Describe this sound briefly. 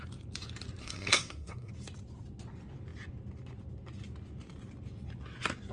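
Rustling and clicking of small card-and-plastic album packaging and photocards being opened and handled.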